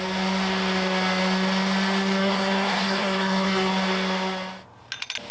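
Jobsite table saw running and cutting a plywood panel: a steady motor hum with the blade's hiss, stopping abruptly about four and a half seconds in. A few sharp clicks follow near the end.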